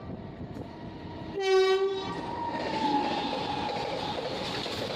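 Electric locomotive's horn gives one short blast about one and a half seconds in. A container freight train then keeps passing at speed, its wagons' wheels running steadily on the rails.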